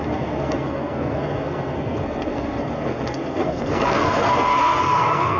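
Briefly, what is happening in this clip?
Steady road and engine noise of a moving car, heard from inside.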